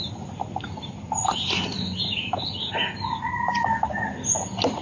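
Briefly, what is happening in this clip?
A frog dropped into a clear plastic bucket.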